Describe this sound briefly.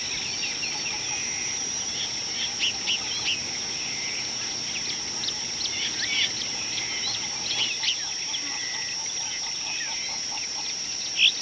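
Outdoor bush soundscape: wild birds chirping and calling throughout over a steady high-pitched insect drone.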